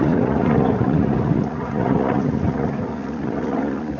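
A steady motor hum with several even tones, and wind rumbling on the microphone.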